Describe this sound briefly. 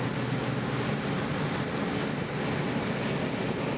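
Haas VF-3SS CNC vertical mill running: a loud, steady machine hum with several held tones.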